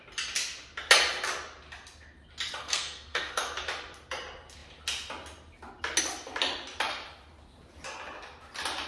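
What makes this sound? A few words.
power driver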